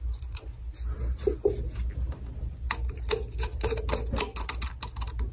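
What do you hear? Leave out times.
Small irregular clicks and scrapes of a screwdriver turning a terminal screw on an electrical pressure switch to clamp a wire, over a steady low hum.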